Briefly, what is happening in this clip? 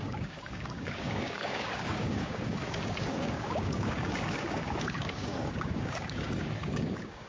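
Water splashing and lapping against the hull of a small boat under way, with wind buffeting the microphone.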